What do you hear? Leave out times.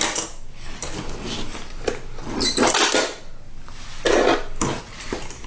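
Tiny Monster Jam Minis toy trucks and a plastic flip-arena playset clattering.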